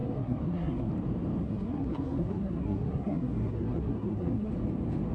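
Steady low rumble of engine and airflow noise inside the cabin of an Airbus A320 on final approach, with its landing gear and flaps extended.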